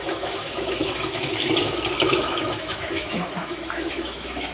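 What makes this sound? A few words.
running water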